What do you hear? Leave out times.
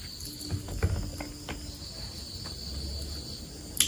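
Close-miked mouth sounds of eating curry and rice by hand: chewing, lip smacks and fingers being sucked clean, with scattered sharp wet clicks. A faint high-pitched tone comes and goes in the background.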